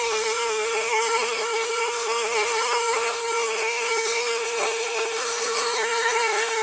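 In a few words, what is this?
router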